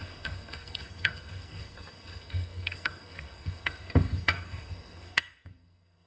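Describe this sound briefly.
Irregular small clicks and taps of a screwdriver and metal parts being worked by hand in an old Homelite chainsaw's chassis around the carburetor.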